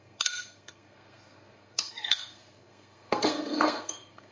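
Kitchenware clinking against a glass mixing bowl as Greek yogurt is emptied into it from a small bowl: a ringing clink about half a second in, another about two seconds in, and a louder, longer clatter a little after three seconds.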